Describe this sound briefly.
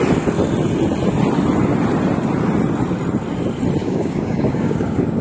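Wind buffeting the microphone of a bicycle rider moving at speed: a steady low rumble.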